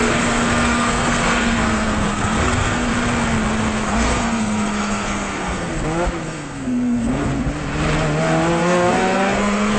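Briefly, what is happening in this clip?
Onboard sound of a Ferrari F430 GT race car's V8 engine at high revs. It holds near top speed.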